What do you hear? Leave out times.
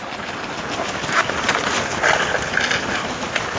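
A crossbow shot.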